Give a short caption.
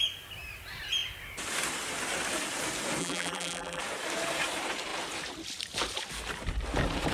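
Waterbirds calling in a long run of rapid, high chattering calls.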